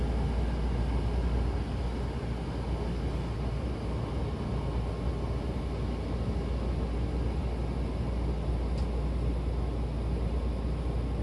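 Hankyu Takarazuka Line train running, a steady low rumble of wheels and running gear heard inside the car by the doors.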